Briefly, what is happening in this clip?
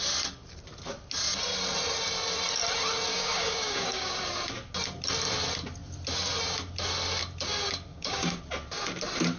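A motor whining in stretches, probably a cable winch pulling heavy log halves over through a snatch block, with clanks and knocks of chain and steel. The sound stops and starts abruptly in short pieces.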